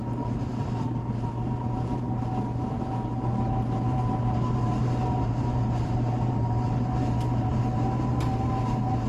Sound effects > Objects / House appliances
MACHAppl-Samsung Galaxy Smartphone, MCU Oven, Beep, Start, Run, Stop Nicholas Judy TDC
An oven beeping, starting, running and stopping.
oven, Phone-recording, start, stop